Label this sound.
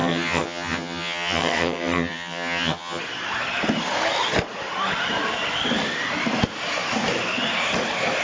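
RC car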